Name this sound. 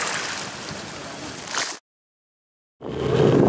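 waves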